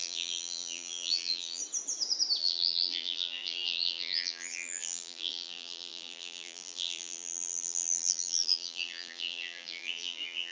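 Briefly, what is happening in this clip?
Many birds chirping and calling together.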